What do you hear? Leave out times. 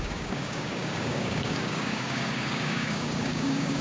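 Heavy rain on a moving car, with tyres hissing through flooded street water, making a steady wash of noise.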